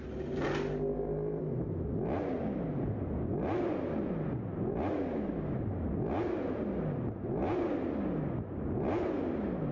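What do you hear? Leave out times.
Yamaha R1 crossplane inline-four with an aftermarket exhaust, first running steadily.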